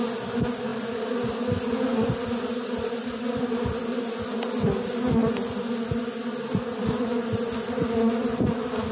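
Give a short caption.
Honey bee swarm buzzing: a steady hum from the clustered bees, with single bees flying close past and giving short louder buzzes that swell and fade, several times.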